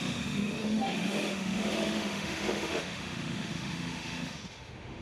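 GX35 four-stroke brush cutter engine running at a steady idle, then cutting out about four seconds in.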